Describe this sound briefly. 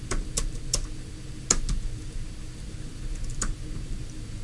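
Computer keyboard being typed on.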